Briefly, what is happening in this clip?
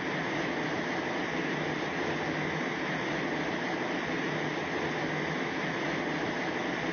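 Wind machine blowing air at over 80 mph against a fence panel.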